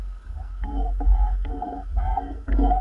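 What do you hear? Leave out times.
Choppy waves slapping and sloshing against a camera at the water's surface.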